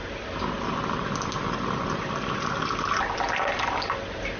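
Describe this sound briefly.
A few sharp clicks.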